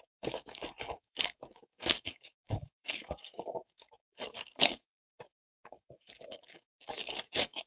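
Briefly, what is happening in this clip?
Clear plastic shrink-wrap crinkling and tearing as it is pulled off a cardboard trading-card blaster box, in irregular spells of crackling with short pauses between.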